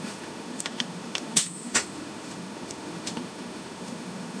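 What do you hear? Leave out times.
Wire cutter jaws snipping and snapping through a QS8 connector's plastic housing held in needle-nose pliers.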